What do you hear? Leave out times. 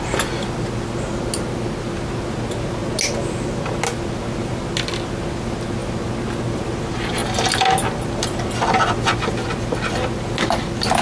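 Wire cutters snipping the external battery leads off the terminal posts: a few separate sharp clicks.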